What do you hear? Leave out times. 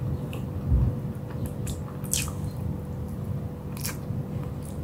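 A person chewing a mouthful of chicken tocino and rice, faint wet mouth clicks and lip smacks scattered irregularly through, over a steady faint hum.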